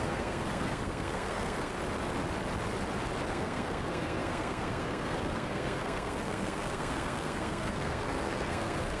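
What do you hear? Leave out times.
Quadcopter drone's motors and propellers whirring steadily and loudly, heard from the drone's own onboard camera, with wind noise on the microphone.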